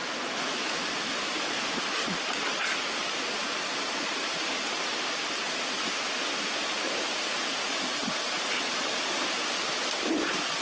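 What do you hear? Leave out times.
Steady outdoor background hiss.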